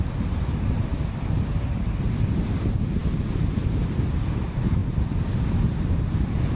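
Steady road and wind noise from a car driving along a highway: a dense, even low rumble with no distinct events.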